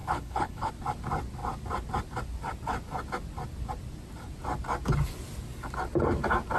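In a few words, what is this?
paintbrush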